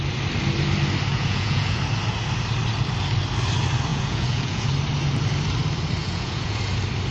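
Steady low drone of an approaching diesel locomotive's engine, heard from a distance before the horn sounds.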